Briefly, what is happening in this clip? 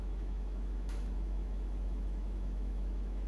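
A steady low hum.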